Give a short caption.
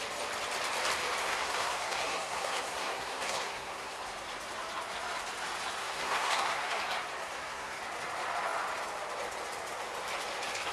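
LEGO 12-volt model trains running on the layout: a whirring, rattling clatter of small motors and wheels on track that grows louder and softer as the trains move.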